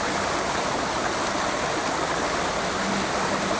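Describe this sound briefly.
Small woodland waterfall spilling over a rock ledge onto stones: a steady, even rush of running water.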